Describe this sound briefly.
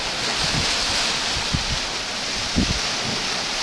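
Wind buffeting the microphone over the steady hiss of small sea waves washing onto a rocky shore.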